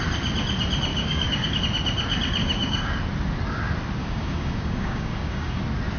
a sunny afternoon in ambang botanic, some birds, some cars, some wind